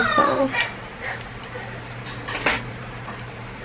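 A voice briefly at the start, then a couple of light clicks from a plastic comb and hair clips being handled while hair is sectioned, over a steady low hum.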